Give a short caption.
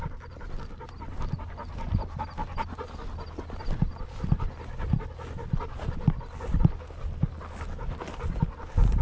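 Labrador retriever panting in a fast, steady rhythm, winded from retrieving doves.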